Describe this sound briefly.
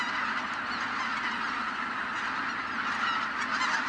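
A huge flock of greater white-fronted geese calling all at once in a dense, unbroken chorus of honking as they fly in to roost.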